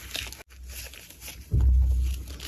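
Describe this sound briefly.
Gym chalk and cornstarch being crushed and crumbled, giving continuous crunching and crackling.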